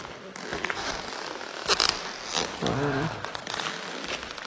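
Scattered crunches, clicks and scrapes of boots and hands shifting on gritty debris over a concrete floor, with a sharper cluster of clicks about two seconds in.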